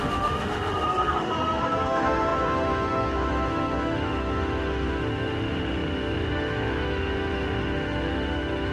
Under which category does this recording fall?
Sound effects > Other